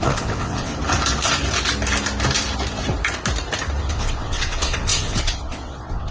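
A cardboard box of cocoa powder being tapped and shaken over a bowl to sprinkle the powder out: a quick, irregular run of light clicks and taps.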